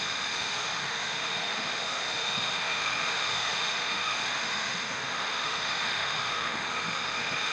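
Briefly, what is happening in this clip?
F-35B jet engine noise on a flight line: a loud rushing jet sound with a steady high whine.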